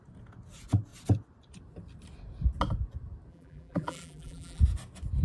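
Hands handling a wooden inkle loom and its weaving sword: about six soft wooden knocks and taps over light rubbing of yarn and wood.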